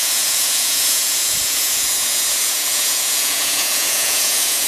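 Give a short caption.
Oxy-fuel cutting torch hissing steadily as its cutting jet burns through the thick steel plate of an excavator bucket ear.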